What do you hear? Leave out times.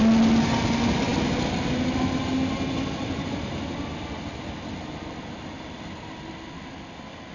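Electric multiple unit accelerating away along the platform.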